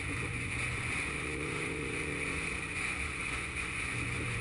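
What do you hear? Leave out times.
Triumph Bonneville's parallel-twin engine running steadily at cruising speed under a constant hiss of wind and tyre noise on a wet road.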